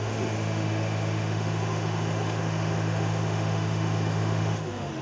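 1975 Hoover Starlight U2002 upright vacuum cleaner running steadily on carpet with a strong motor hum. About four and a half seconds in, it is switched off with a click, and the motor's pitch slides down as it spins to a stop.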